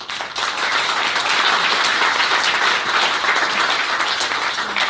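Audience applauding: many hands clapping together, swelling within the first second and easing off near the end.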